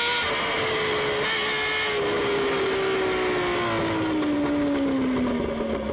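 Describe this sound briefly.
Honda CBX's air-cooled inline-six engine heard on board at speed. Its pitch climbs and sinks slowly several times, with sudden jumps where the rider changes gear.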